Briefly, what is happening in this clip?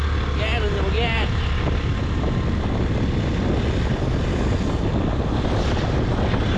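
Steady noise of riding on a motor scooter.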